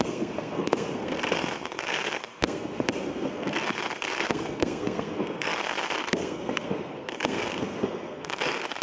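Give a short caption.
A 110-shot fireworks combination cake firing.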